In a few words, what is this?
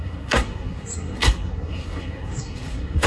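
hand tool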